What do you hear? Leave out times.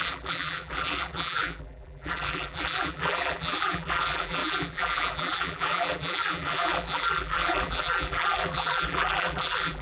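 A wooden bow saw.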